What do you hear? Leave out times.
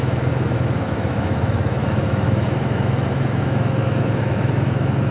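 Diesel engine of a brick-loaded Thaco dump truck running as it drives slowly, a loud steady low hum.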